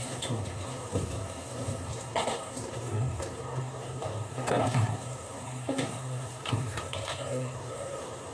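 Hot oil bubbling and crackling in an empty karai, with scattered sharp pops or clicks, the loudest about four and a half seconds in.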